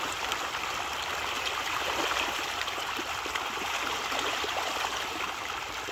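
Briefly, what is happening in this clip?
A large shoal of fish thrashing at the water's surface in a feeding frenzy, a dense, continuous churning splash.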